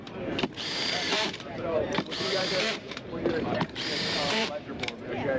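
Cordless drill driving deck screws through a CAMO Drive stand-up tool, whirring in three short bursts of under a second each, over the chatter of a trade-show crowd.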